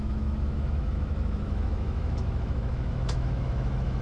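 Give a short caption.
Heavy truck's diesel engine heard from inside the cab, a steady drone under load whose pitch steps up and down as the driver changes gear. A few sharp clicks and a short hiss of air come through over the drone.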